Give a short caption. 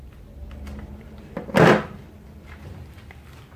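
Handling noise from a muskrat being skinned by hand: a few light clicks.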